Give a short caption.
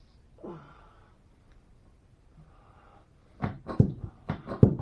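Mini Kobelco excavator's boom cylinder, its piston rod worked hard in and out of the barrel by hand to free the piston. Several rushing strokes of rod and oil come first.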